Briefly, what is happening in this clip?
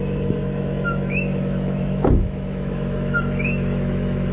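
A car engine idling.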